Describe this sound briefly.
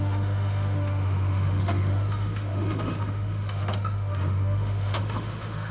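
Diesel engine of a JCB backhoe loader running steadily under load as its bucket digs into soil and swings to load a trolley. Several sharp knocks and clatters of earth and stones are heard over the engine drone.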